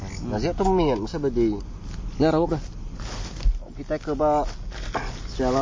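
A man's voice in short, unclear spoken phrases and murmurs, with scattered light clicks and a brief hiss about three seconds in.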